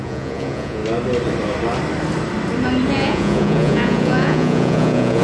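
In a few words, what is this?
voices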